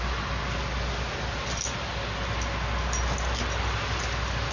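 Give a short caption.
Small metal tags on a puppy's collar jingling in irregular clusters of light ticks as the dog hops and leaps, over a steady low rumble.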